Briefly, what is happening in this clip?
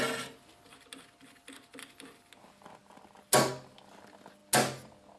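Workshop handling noises from work on a bench drill press: metal parts and tools knocked, shifted and scraped.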